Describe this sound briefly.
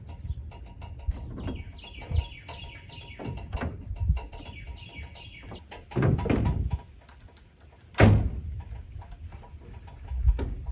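Scattered knocks and rattles of work on corrugated metal barn siding as old saws are fastened to it.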